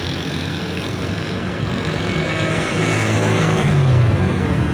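Roadside traffic, with a motorcycle passing close about three and a half seconds in, its engine note dropping in pitch as it goes by.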